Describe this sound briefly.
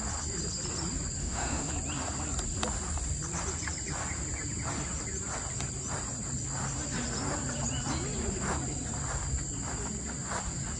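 Steady, high-pitched chorus of insects holding two constant tones, with faint irregular short sounds over it.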